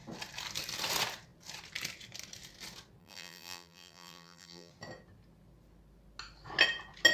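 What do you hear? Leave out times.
Thin plastic film crinkling and rustling as cheese slices are handled and peeled from their packaging.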